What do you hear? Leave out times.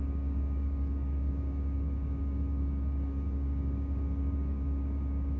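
Airbus A320 jet engines running at climb thrust just after takeoff, heard inside the cabin: a loud, steady rumble with a constant hum.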